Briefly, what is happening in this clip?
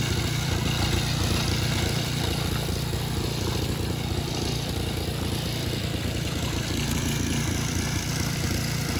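Small engine of a Wolf ride-on lawn mower go-kart running steadily under way, slowly fading as it drives off.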